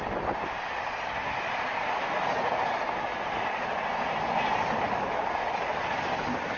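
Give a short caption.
Express train sounding its horn in several long blasts as it approaches.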